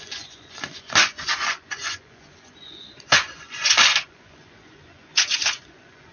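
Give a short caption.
Plastic Lego bricks and plates clicking and rattling as they are handled and pressed together, in scattered bursts of short clicks separated by pauses.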